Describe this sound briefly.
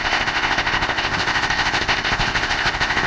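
NSW C38-class streamlined steam locomotive hauling passenger carriages, approaching and passing at speed.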